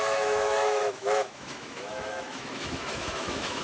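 Steam whistle of NSW C36 class locomotive 3642 sounding one long blast that breaks off about a second in, followed by a short toot and a faint brief one. The rumble of the passing locomotive and carriages follows.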